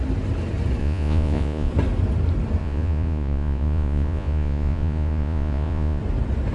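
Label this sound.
car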